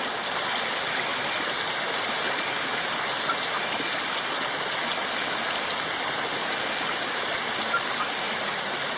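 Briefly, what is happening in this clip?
Shallow rainforest stream running over stones: a steady, even rushing, with a steady high-pitched whine above it throughout.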